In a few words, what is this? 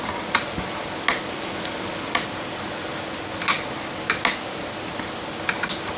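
clicks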